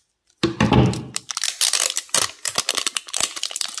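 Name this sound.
plastic wrap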